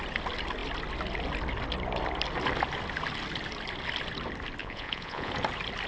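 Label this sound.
rowing boat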